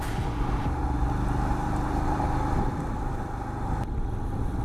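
Royal Enfield motorcycle running at road speed, with strong wind rushing over the microphone.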